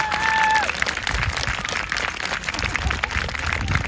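Crowd of spectators applauding, many hands clapping steadily, with one long held call over the clapping in the first second.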